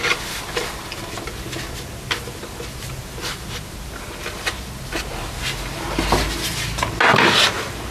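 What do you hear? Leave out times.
Leather and wooden scabbard parts handled on a workbench: rubbing and rustling with scattered light knocks.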